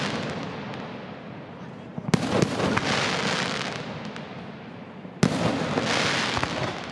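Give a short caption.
Aerial firework shells bursting in a steady sequence.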